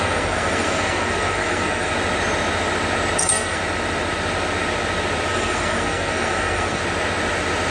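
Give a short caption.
Steady background hum and hiss with a thin steady whine.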